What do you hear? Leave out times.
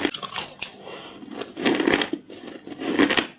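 Close-miked crunching and chewing of crumbly white ice, a fast run of sharp crackles.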